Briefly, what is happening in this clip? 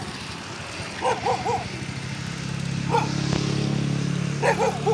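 Dog barking in short runs of quick barks, four bouts in all.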